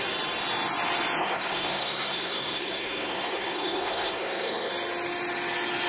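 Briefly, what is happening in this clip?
Dirt Devil Ultra handheld vacuum cleaner running steadily with a high motor whine as its nozzle is worked over cloth upholstery, the suction hiss shifting as it moves.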